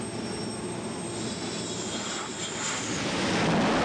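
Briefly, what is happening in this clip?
F/A-18 jet's engines running as it comes in to land on a carrier deck.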